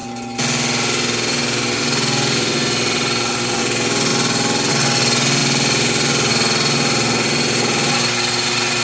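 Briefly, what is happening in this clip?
A small wet saw's diamond blade cuts through a fossilized shark coprolite.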